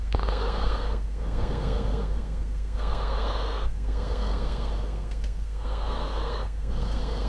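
A person breathing close to the microphone: soft, airy breaths in and out, one about every half second to a second, with no voice.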